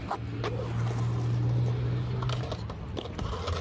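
Skateboard wheels rolling over concrete as a steady low rumble, with several sharp clacks of the board and wheels hitting the concrete and metal coping.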